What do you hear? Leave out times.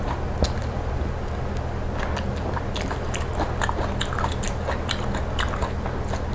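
Close-miked chewing and biting of crunchy baby corn: a continuous run of small, irregular crisp crunches and wet mouth clicks, over a steady low electrical hum.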